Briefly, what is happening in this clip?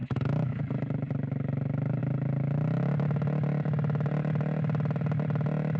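Yamaha Vega R's bored-up 130cc single-cylinder four-stroke engine running through an RCB Purbalingga aftermarket racing exhaust, idling steadily and loud just after being started.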